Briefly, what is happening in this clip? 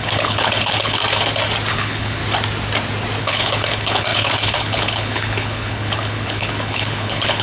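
Hands handling a plastic bottle wrapped with braided fishing line.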